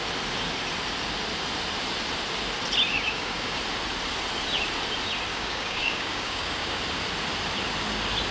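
Steady, even rushing of a waterfall heard from a distance, with a few short bird chirps scattered through the middle.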